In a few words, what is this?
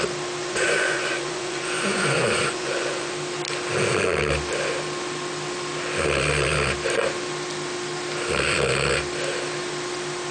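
dog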